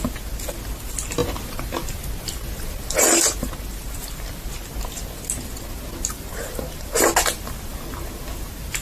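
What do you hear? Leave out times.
Close-up mouth sounds of a person eating fufu and egusi soup by hand.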